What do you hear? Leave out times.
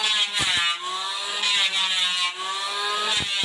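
Electric hand planer running and shaving the surface of a wooden board.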